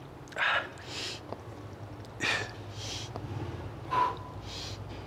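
A man breathing hard through a cable rope triceps press-down: three sharp, hissing exhalations, one per rep about every two seconds, each followed by a quick breath in, with a few faint clicks between.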